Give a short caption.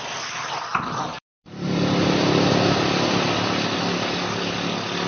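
A vehicle engine running steadily.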